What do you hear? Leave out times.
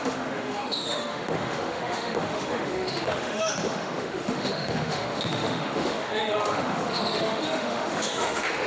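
Basketball game in a gym: a ball bouncing on the court as it is dribbled, with players' and spectators' voices echoing in the hall.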